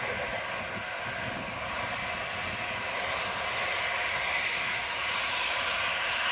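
Airbus A320's twin jet engines running at taxi power as the airliner rolls along the ground: a steady, even jet whine and rush with a thin high tone on top.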